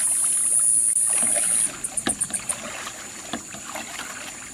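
Oar strokes paddling a small plastic rowboat across still water: irregular dips and splashes with the odd knock of the oar against the hull. A high steady hiss in the background breaks off about two seconds in, followed by a few quick pulses.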